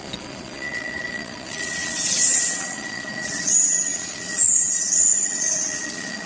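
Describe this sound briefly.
Plastic injection moulding machine running with a steady hum of fixed tones.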